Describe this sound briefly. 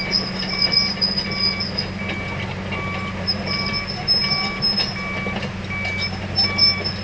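A vehicle backup alarm beeping over and over at two pitches above a steady low engine idle.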